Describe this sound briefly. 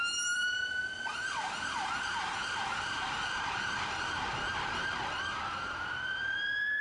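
UK emergency-vehicle sirens in turn.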